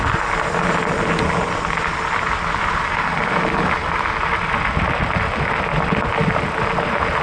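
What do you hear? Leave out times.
Fat bike rolling steadily along a gravel trail: tyre and trail noise mixed with wind rumbling on the bike-mounted camera's microphone.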